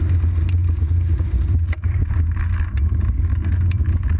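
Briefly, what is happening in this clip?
Loud, steady rumble of wind and road vibration picked up by a seat-post-mounted GoPro Hero 2 on a moving bicycle, with faint ticks now and then.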